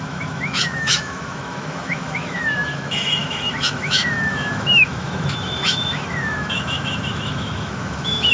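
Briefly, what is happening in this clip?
African grey parrot whistling: many short, high whistles that fall in pitch, with a few short runs of quick high notes and several loud sharp clicks among them, over a steady low hum.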